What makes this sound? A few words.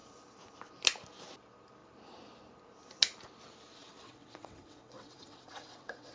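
handling noise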